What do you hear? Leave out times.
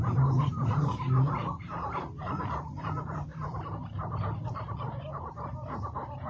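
Chukar partridges calling, a rapid run of repeated short chuck notes going on throughout, over a steady low hum.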